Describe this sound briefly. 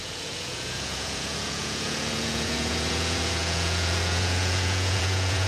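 Car engine revved in a quick blip that falls straight back.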